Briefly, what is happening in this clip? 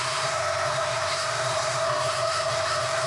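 Pneumatic (air-driven) rotary polisher running continuously, its pad scrubbing a wet metal panel: a steady high whine over a strong hiss.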